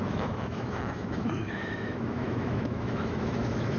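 Steady, loud low rumble with a constant hum running under it, like a machine or engine running.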